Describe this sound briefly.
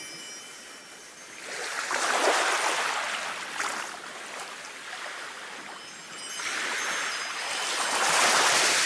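Sea waves washing in and drawing back in slow swells.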